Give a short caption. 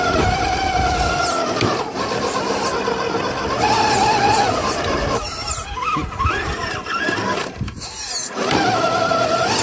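Scale RC crawler trucks' electric motors and gear drivetrains whining, the pitch holding, rising and falling with the throttle as they crawl over rock.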